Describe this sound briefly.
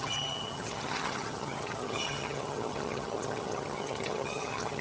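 Small waves lapping and splashing at the lake's edge.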